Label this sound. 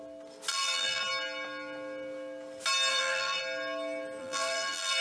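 church bell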